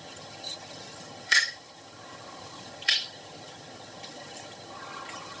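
Two sharp clicks of Glock 19 slide parts being worked by hand, about a second and a half apart, the first louder, over a faint steady hum.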